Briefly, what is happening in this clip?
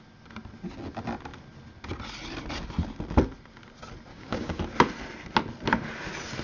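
A cardboard mini-helmet box being opened and a mini football helmet in its clear plastic display case lifted out of packing paper and set down: cardboard and paper rustling and scraping, with irregular light taps and knocks of the plastic case.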